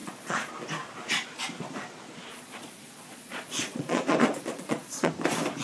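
Chihuahua breathing hard and scuffling as it rubs and rolls itself along a carpet after a bath, in faint irregular bursts that come thickest about three and a half to five and a half seconds in.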